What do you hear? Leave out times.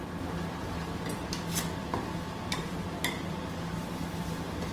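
Metal spatulas scraping and tapping on the frozen steel pan of a rolled-ice-cream counter as the ice cream mixture is spread flat.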